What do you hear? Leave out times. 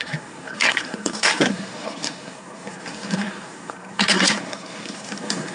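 Irregular knocks and clatters of discarded appliances and furniture being handled and shifted.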